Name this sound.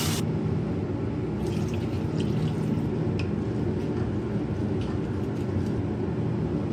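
cooking pot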